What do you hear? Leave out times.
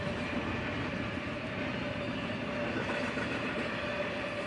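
Double-stack intermodal container cars of a BNSF freight train rolling steadily past, wheels clicking over the rail joints with a continuous rumble and clatter.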